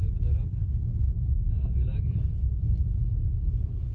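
Steady low rumble of a car driving slowly on a narrow road, heard from inside the cabin, with quiet voices talking briefly.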